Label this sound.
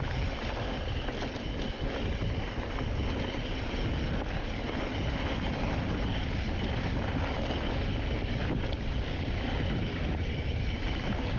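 mountain bike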